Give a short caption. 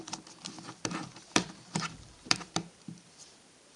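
MF8 Gigaminx twisty puzzle being turned by hand: quick runs of plastic layers clicking and clacking as they turn.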